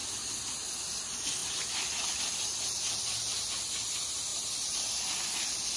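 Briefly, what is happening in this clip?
Garden hose spray nozzle shooting a steady jet of water, hissing as it strikes an alligator's back and the hard floor.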